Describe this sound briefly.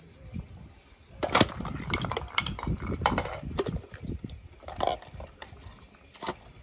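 Large hollow plastic toy egg clacking and scraping on stone tile as it is set down and pried open.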